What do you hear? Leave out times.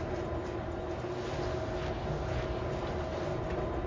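Elevator car in motion: a steady low rumble with a faint constant hum.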